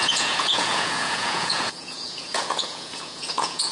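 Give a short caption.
Doubles tennis rally: sharp pops of rackets striking the ball and the ball bouncing on the hard court, several times.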